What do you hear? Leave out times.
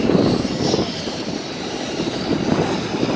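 Jet aircraft noise on an airport apron.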